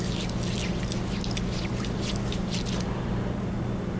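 Palms rubbing together, coated in thick beard butter: a faint, wet, squishy sliding in quick strokes that stops about three seconds in.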